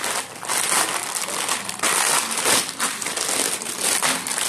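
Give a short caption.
Thin plastic packaging of rubber gloves crinkling and rustling as it is pulled open and handled.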